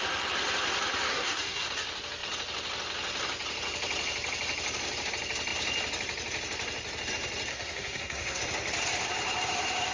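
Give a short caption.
A 16 hp diesel engine running a jute fibre stripping machine, with a steady rumbling beat and a whine on top.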